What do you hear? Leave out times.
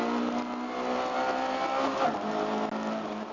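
A 1.3-litre Lada engine heard from inside the cabin, revving hard through acceleration, lifts and gear changes.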